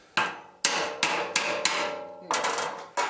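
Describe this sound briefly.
Hammer blows on a hand tool held against 18-gauge sheet steel, forming a louver.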